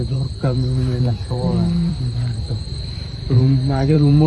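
Crickets keeping up a continuous high trill at one steady pitch, under men's low voices talking briefly now and then.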